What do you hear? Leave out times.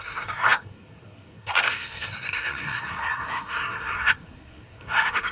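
Black marker tip scratching over watercolour paper as lines are drawn.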